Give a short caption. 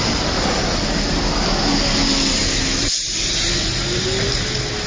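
City street traffic with a bus driving past close by.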